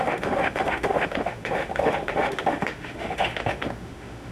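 Small wire whisk stirring pancake batter in a plastic measuring jug, clicking and tapping quickly and unevenly against the jug's sides; the clatter eases off about four seconds in.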